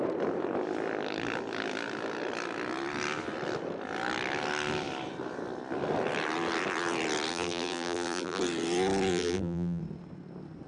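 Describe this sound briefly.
KTM 450 Rally motorcycle's single-cylinder engine revving up and down as it is ridden hard through soft sand, the pitch rising and falling repeatedly.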